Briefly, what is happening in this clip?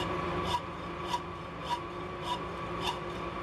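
Hand hacksaw cutting through a thin metal rod held in a lathe chuck.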